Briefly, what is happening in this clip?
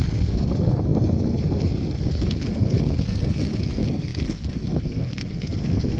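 Wind rumbling heavily on the microphone at a burning grass fire, with scattered sharp crackles through it.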